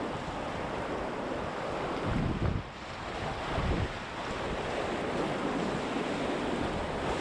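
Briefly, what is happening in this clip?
Whitewater rushing steadily through a river rapid, with wind buffeting the microphone.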